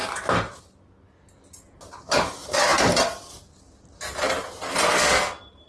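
Plastic packing film crinkling as it is pulled off a folding iron charcoal barbecue grill, with the grill's metal parts clattering as they are taken out and lifted, in three bursts.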